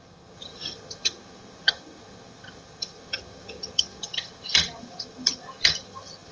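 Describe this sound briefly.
Fine .025 safety wire being worked through a wheel spinner with fingers and pliers: irregular small metallic clicks and ticks.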